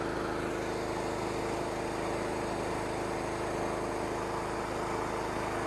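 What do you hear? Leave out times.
A 13-horsepower engine driving a high-pressure sewer-jetting pump, running steadily under load at about 250 bar while the wash gun sprays, with a broad hiss over the steady engine note.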